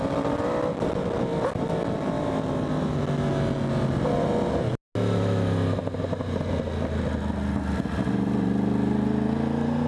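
2020 Yamaha R1's crossplane inline-four engine running under way, its pitch climbing and dropping several times as the revs rise and fall. The sound cuts out for an instant about four and a half seconds in.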